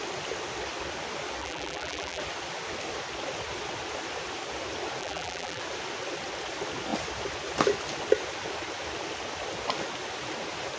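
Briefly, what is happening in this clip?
Small woodland stream running steadily, with a few faint clicks in the first part.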